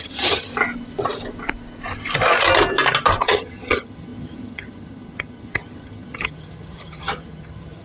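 Metal cookware clattering and scraping as a lid is fetched and set on a cooking pot on a gas hob, followed by a few light clicks and knocks.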